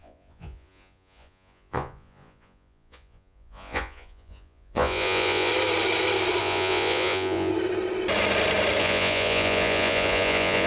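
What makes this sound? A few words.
drill press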